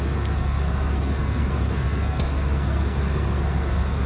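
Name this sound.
hum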